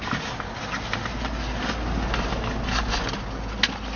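Fabric rustling and small scattered clicks as hands work a fitted car seat cover and reach for its straps and buckles under the seat, over a low steady rumble.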